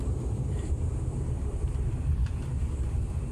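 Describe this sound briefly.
Turboprop airliner's engine and propeller drone heard inside the cabin during the landing rollout on the runway.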